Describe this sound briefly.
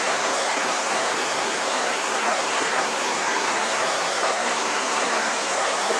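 A rocky mountain stream rushing over boulders in small cascades: a steady, unbroken rush of water.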